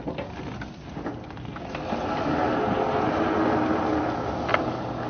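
Power wheelchair's electric drive motors running as it tows a lawn-mower chassis by rope, with the chassis' small tyres rolling on concrete; the sound picks up about one and a half seconds in. One sharp click near the end.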